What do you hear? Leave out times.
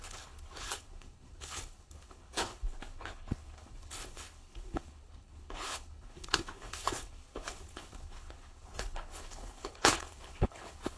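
A sealed Bowman's Best trading-card box being torn open by hand: its wrapping crinkling and the cardboard ripping, in a long run of irregular sharp crackles and tears.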